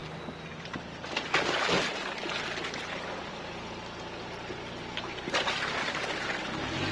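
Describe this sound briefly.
Ford Bronco driving slowly over a rough off-road trail: the engine rises and falls in pitch several times as the throttle changes, over steady tyre and road noise with frequent knocks and rattles.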